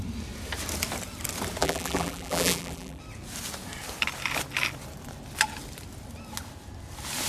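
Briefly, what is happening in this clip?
Dry leaf litter and grass rustling and crackling in irregular short bursts as they are pushed aside and trodden through.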